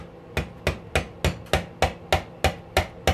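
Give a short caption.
Hammer blows on a screwdriver set against a small electric motor held in a bench vise, as the motor is knocked apart.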